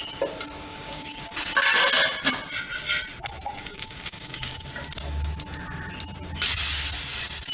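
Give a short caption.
Dosa batter sizzling on a hot iron griddle.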